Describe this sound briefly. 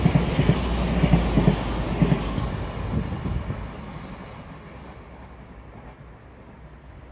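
A train passing.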